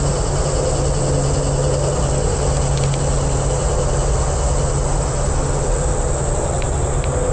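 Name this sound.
engine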